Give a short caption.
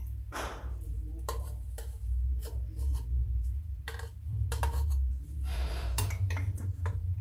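A metal spoon clinking and scraping in a small glass jar: a run of irregular sharp clicks and taps over a low rumble.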